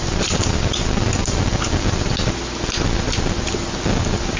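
Pork belly cooking on an electric grill pan, the fat popping and crackling in scattered sharp ticks, with one louder pop about one and a half seconds in.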